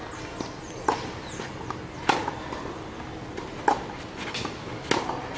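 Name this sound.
tennis ball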